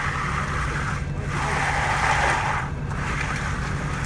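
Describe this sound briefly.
Ready-mix concrete truck running during a pour, a steady engine hum with a few sharp clicks and several louder rushing bursts as wet concrete comes down the chute and is shovelled and screeded.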